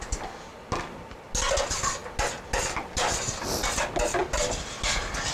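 Metal slotted spoon scraping and clinking against a stainless steel pot while ground beef is scooped out. The clinks and scrapes come in a quick, irregular string starting about a second in.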